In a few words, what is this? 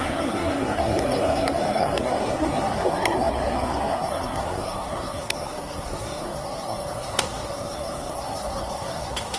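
jet airliner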